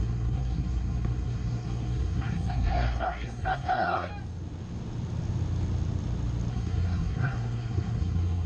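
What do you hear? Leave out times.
Steady, loud drone of a Douglas C-47's twin radial piston engines in flight, heard inside the cabin with the jump door open so the slipstream rushes through.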